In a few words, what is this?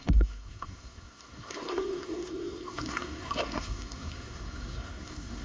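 water splash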